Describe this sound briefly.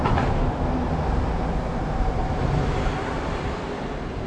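Road traffic rumbling on the road below.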